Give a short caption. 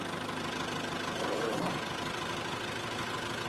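Caterpillar backhoe loader's diesel engine running steadily while the backhoe arm works a stump, with a few short sharp knocks and cracks scattered through.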